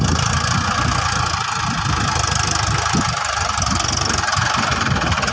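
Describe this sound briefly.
Mahindra Arjun Ultra-1 555 DI tractor's four-cylinder diesel engine running as the tractor drives.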